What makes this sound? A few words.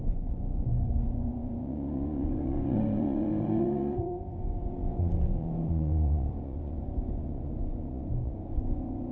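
car engine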